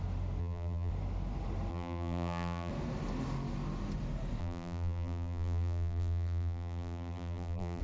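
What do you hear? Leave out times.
Engine of a JAC truck running steadily, heard from inside the cab as it drives slowly through city traffic, with a low drone that shifts in level now and then. Passing street traffic and motorcycles add brief louder moments.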